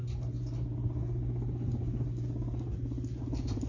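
Guinea pig rumbling: a faint, low, rapidly pulsing purr that runs for about three and a half seconds and fades out near the end. This is the rumble guinea pigs make when asserting dominance.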